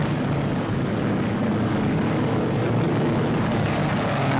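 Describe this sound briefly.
Several open-wheel racing cars' engines running at full speed together, a loud steady drone.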